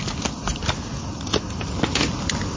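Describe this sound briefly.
Foil ration pouch being torn open and crinkled as the fig bars are taken out: scattered faint crackles and ticks.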